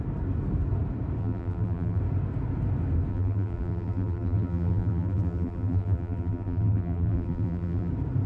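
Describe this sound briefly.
A car driving on city streets: steady low engine and road noise.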